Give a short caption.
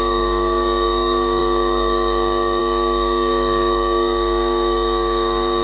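A steady electrical hum made of several fixed tones, unchanging, with no chuffing to be heard.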